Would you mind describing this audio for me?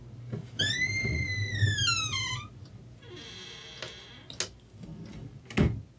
Sound effects > Human sounds and actions
Various Door Sounds - Knocking, Opening/Closing, Rattling
recorded on an audio technica at8035 as a test, just wanted to see how the directionality sounded from across the room- figured i'd throw it up here in case the sounds were of any use to anybody!